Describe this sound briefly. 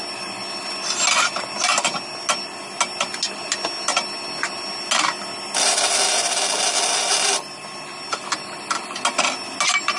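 Welding on a car frame.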